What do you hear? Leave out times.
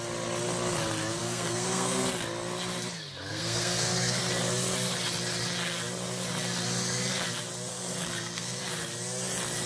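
Kawasaki TJ 35 E two-stroke brush cutter engine running at high revs while cutting weeds, with the throttle eased off several times.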